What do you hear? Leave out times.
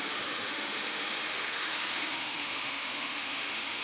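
Hoover Dirt Finder self-propelled upright vacuum cleaner running on dense carpet: a steady rush of motor and airflow with a constant high whine.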